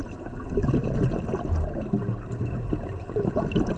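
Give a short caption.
Scuba diver breathing through a regulator underwater.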